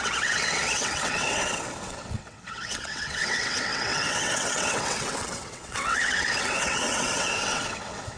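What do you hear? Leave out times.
Electric motor of a Kyosho Sandmaster RC buggy whining, rising and falling in pitch as the throttle is worked. Its tyres grind over gravel and concrete.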